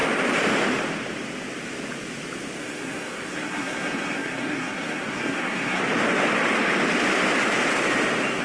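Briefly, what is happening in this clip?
Ocean surf: waves washing in and drawing back in slow swells, about six of them, some louder than others.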